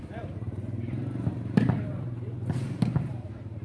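Two sharp thuds of a volleyball being struck, just over a second apart, the first the louder, over a steady low engine hum.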